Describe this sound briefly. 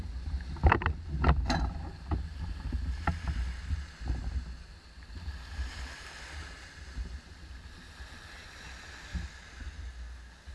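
Wind noise on a GoPro's microphone mounted on a Hobie 16 catamaran at the water's edge, with small waves washing against the hull.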